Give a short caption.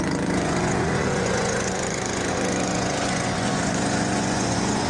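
SolarCleano F1 battery-powered solar-panel cleaning robot running, its brush and track motors giving a steady, even hum.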